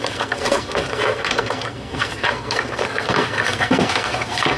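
Cardboard packaging being handled and pulled out of a doll box: rustling and scraping, with a few sharp knocks in the second half.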